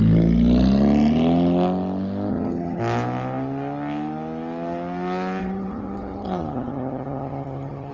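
2009 Honda Civic's four-cylinder engine, straight-piped with no muffler and a 6-inch tip, accelerating away: the exhaust note climbs steadily in pitch, drops abruptly at an upshift about six and a half seconds in, then climbs again as it fades into the distance.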